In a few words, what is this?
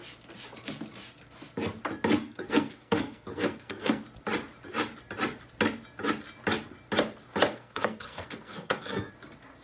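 putty knife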